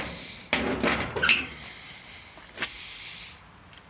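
Sheet-steel body panels of a 1937 Dodge clunking and rattling as they are handled: a knock, then a loud clatter lasting under a second that ends in a brief metallic ring, and one more click a moment later.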